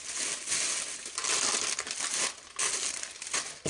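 Plastic zip-lock bags crinkling and rustling as a hand rummages through them in a plastic storage box, with a short knock near the end.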